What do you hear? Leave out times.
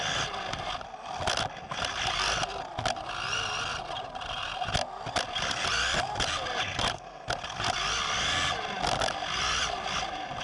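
Onboard sound of a Team Associated B5M 1/10-scale electric 2WD RC buggy racing on dirt: its electric motor whining up and down in pitch with the throttle, tyres scrubbing the dirt, and frequent sharp knocks from bumps and jump landings.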